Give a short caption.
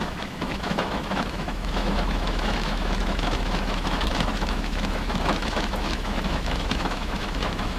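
Steady rain falling on a stopped car's windshield and roof, heard from inside the cabin: an even hiss made of many small drop hits.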